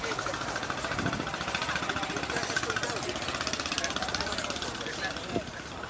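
An engine idling steadily, with people talking in the background.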